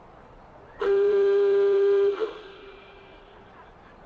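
One long, steady horn blast, lasting just over a second and starting about a second in, typical of the signal that tells a showjumper to begin the round. It cuts off sharply and echoes briefly over the arena's background noise.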